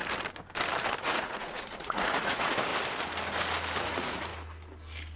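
Clear plastic bag crinkling and rustling as it is pulled off a bicycle frame, a dense crackle that thins out near the end.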